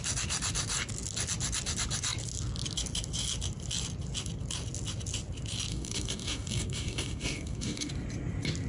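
Fingertips rubbing and scratching dried salt off a small painted 3D-printed plastic model skip, a fast, faint, continuous scrubbing. The salt is being rubbed away to lift the top paint and show the rust-brown undercoat. A single sharp tap near the end.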